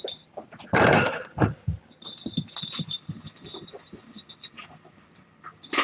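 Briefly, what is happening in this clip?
A person sitting down on the floor.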